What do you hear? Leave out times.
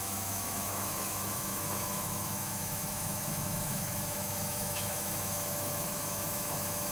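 Ben Nevis egg grader running: a steady machine hum under a loud, even hiss, with a few faint clicks.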